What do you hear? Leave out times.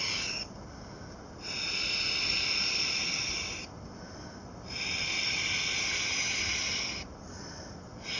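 A man blowing up a Klymit Pillow X Large inflatable camping pillow by mouth through its valve.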